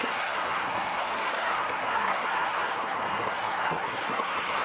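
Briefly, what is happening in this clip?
A steady loud roar of jet engine noise from a landing airliner and road traffic blended together.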